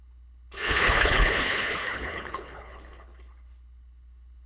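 Penguin sound clip: a single breathy, hissing burst without a clear pitch that starts abruptly and fades away over about two and a half seconds.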